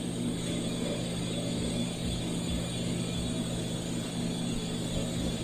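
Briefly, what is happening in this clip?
Foreo UFO 2 facial device running with its T-Sonic pulsations and cooling on.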